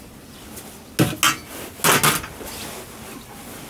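Stainless steel clanks and knocks as a sausage stuffer is set down and set up on a metal tray: two sharp knocks about a second in, then another loud clank with a few smaller ones about a second later.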